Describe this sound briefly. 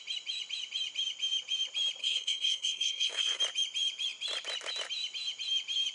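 Juvenile osprey calling.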